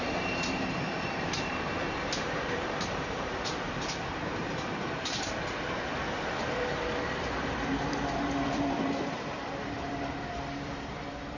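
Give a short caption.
Three coupled diesel-electric locomotives (TT, 92 and CF class) running past with their engines humming steadily and the wheels clicking sharply on the rails.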